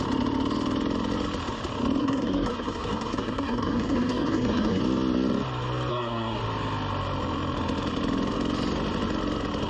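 Dirt bike engine running at low trail speed, the throttle opening and closing; a little past halfway the revs drop to a lower steady note for a couple of seconds before picking up again.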